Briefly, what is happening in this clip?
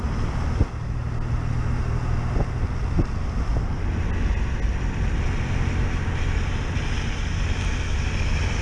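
A vehicle driving along, heard from inside the cabin.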